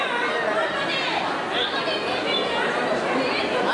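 Many voices talking and calling out at once, an overlapping hubbub of chatter.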